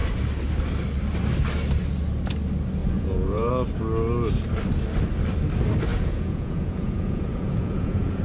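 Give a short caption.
Steady engine and road rumble heard inside the cabin of a Toyota Land Cruiser FZJ80 driving a rough dirt track.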